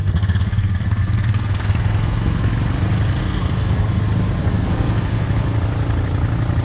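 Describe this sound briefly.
ATV engine running steadily, a dense even firing pulse over a strong low hum.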